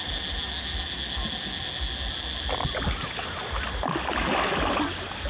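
A large hooked arapaima splashing and swirling at the surface as it fights the line, in a burst of about two seconds with the loudest splash in the middle.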